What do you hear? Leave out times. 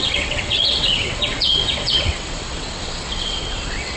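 Wild birds calling and singing in several bursts of quick, high, falling chirps, over a steady outdoor background noise.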